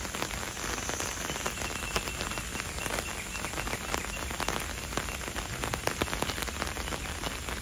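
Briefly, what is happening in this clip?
Steady rain falling, an even hiss with scattered individual drops ticking sharply and irregularly throughout.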